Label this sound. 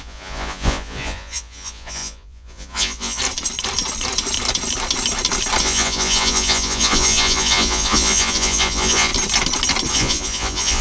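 reciprocating saw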